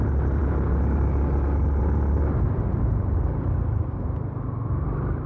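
Yamaha Sniper 150's single-cylinder engine running under the rider on an uphill road. The low rumble drops off about two and a half seconds in as the bike eases off to slow down.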